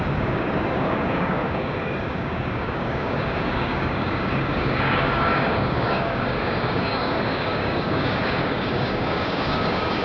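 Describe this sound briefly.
Swiss Boeing 777-300ER on final approach, its two GE90 turbofan engines running.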